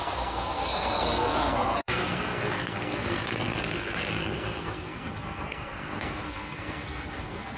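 Steady noise of road traffic. The sound drops out for an instant about two seconds in, then carries on.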